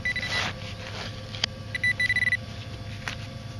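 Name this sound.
pinpointer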